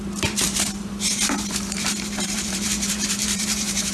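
A few sharp clicks, then a seasoning shaker shaken quickly and steadily, the fine granules pattering onto the pasta salad, over a steady low hum.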